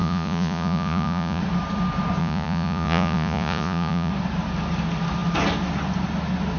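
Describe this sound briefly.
Heavy excavator's diesel engine running steadily under load while it tears down a brick wall.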